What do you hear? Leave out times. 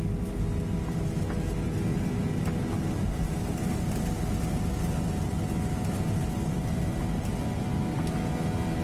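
Steady cabin noise inside a Boeing 737-900ER: a low, even roar of its jet engines and airflow.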